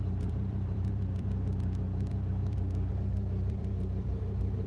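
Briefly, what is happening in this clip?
A pickup truck's engine idling steadily.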